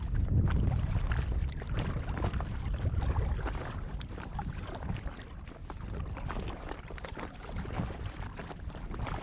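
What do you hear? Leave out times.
Water splashing and lapping against an inflatable kayak as it is paddled.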